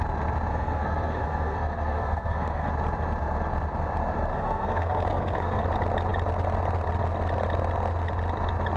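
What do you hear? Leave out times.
Single-engine light aircraft's engine and propeller running at taxi power, heard from inside the cockpit as a steady drone.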